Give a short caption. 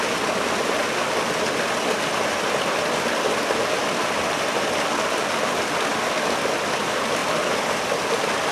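Steady, even outdoor background hiss with nothing standing out from it.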